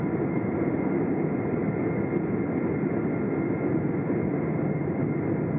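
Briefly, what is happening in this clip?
Cabin noise of a Boeing 777-200 on final approach, heard beside its GE90 turbofan: a steady rush of engine and airflow, with a few steady high whining tones from the engine.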